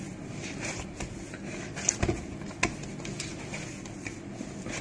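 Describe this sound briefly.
Hands kneading a firm bread dough on a countertop while working in the salt: soft pats and squishes as the dough is pushed and folded.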